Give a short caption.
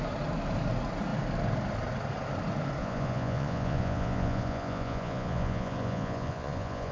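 2013 Kenworth T800 semi tractor's diesel engine idling steadily.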